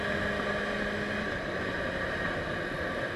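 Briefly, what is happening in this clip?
Ducati motorcycle engine running under way, heard from the rider's seat together with wind rush; the engine note slowly rises and falls with the throttle.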